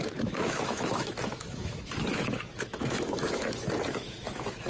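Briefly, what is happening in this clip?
Hands rummaging through a bin of mixed toys, plush animals and plastic bags and packaging: continuous rustling and crinkling with irregular light knocks as items are pushed aside and picked up.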